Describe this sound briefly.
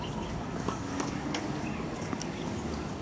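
Steady outdoor ambience at a tennis court.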